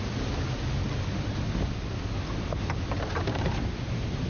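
Whitewater river rushing, a loud, even noise with a heavy low rumble, and a few sharper splashes about three to four seconds in.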